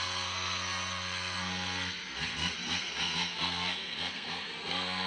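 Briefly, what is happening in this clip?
Small two-stroke engine of a mini cross pocket bike running and being revved, its pitch climbing and holding.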